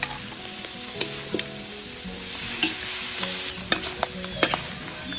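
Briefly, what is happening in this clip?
Metal spatula scraping and clacking against a large steel wok, with frequent sharp clicks, as pork belly and vegetables stir-fry and sizzle over a wood fire.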